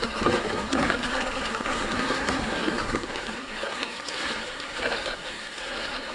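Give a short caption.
Mountain bike rolling along a dirt trail.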